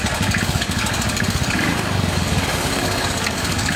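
Small gasoline engine of a 1969 Roof Palomino lawn-mower mini jeep running steadily, its rapid firing pulses even and loud.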